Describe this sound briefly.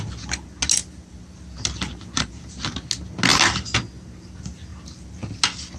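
Handling noise from a Sony ICF-SW1 pocket radio being turned over on a brass tray and its battery compartment opened: scattered sharp plastic clicks and knocks.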